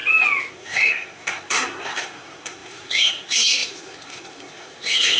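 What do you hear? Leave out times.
Umbrella cockatoo calling in short bursts.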